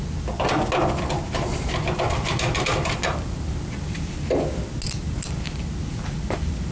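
Quarter-inch nut driver turning screws into a dryer's sheet-metal control board panel: faint, scattered clicks and metal taps with some scraping, the sharpest tick near the start and a few isolated ticks later.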